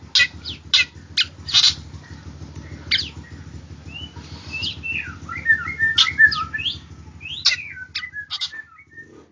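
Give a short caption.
Black drongo singing: a varied run of sharp, clicking whip notes mixed with warbling, gliding phrases, over a steady low hum.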